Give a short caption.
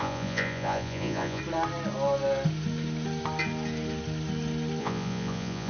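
Sliced onions frying and sizzling in a steel pot, stirred with a steel ladle that scrapes against the pot a few times.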